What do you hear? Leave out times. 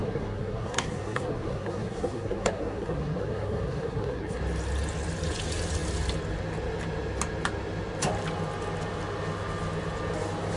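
Spiral dough mixer running with a steady motor hum as it mixes dough.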